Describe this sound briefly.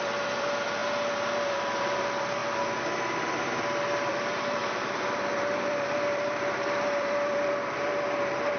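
John Deere tractor engine running steadily under load while pulling a disc harrow through dry tilled soil, heard close up from the tractor, with a steady whining tone over the engine.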